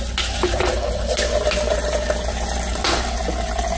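White vinegar pouring in a thin stream from a plastic bottle into a plastic measuring jug: a steady trickle with a faint held tone, and a few light clicks.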